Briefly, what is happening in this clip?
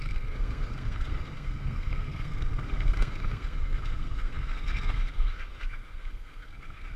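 Mountain bike riding a rough dirt singletrack.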